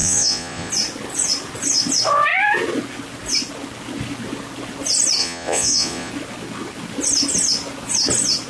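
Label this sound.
cat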